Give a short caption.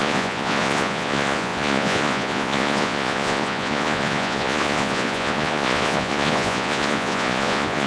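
Steady wind noise on the microphone mixed with lake water lapping and splashing, an even rushing hiss with no engine note or steady rhythm.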